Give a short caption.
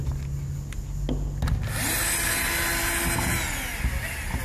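A knock.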